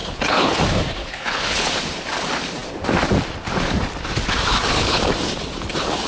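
Wind buffeting the microphone of a head-mounted camera while skis slide and scrape over hard-packed snow on a downhill run, with gusty low thumps and surges.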